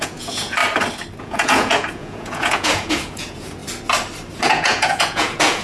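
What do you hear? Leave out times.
Irregular plastic clicks, knocks and rattles of a Fuji Xerox DocuPrint CM225 printer's cover panels and snap-in clips being pushed and pried loose by hand.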